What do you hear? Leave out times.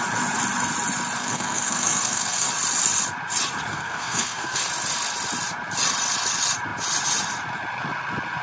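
Wood lathe running with a steady whine while a turning tool cuts into a large spinning wooden cylinder, peeling off chips with a rough, scraping hiss. The cutting stops briefly several times.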